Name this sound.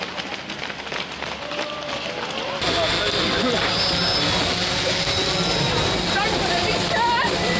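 horn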